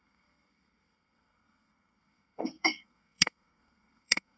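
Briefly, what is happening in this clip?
Computer mouse button clicks.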